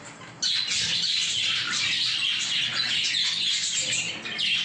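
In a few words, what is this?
budgerigar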